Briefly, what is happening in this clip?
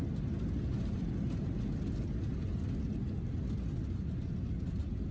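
Cabin noise of a Boeing 737 during its landing rollout, ground spoilers up: a loud, steady low rumble of engines and runway wheels that eases slightly as the aircraft slows.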